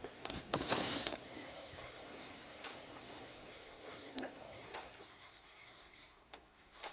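Fur of a shih tzu puppy rubbing and scratching against the camera microphone in a loud burst about half a second in, over a faint steady hum that stops a little past halfway. A few soft clicks come after it.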